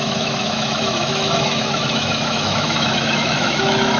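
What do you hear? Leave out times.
Toyota Hilux 4x4 pickup's engine running steadily as the loaded truck crawls along a steep dirt slope.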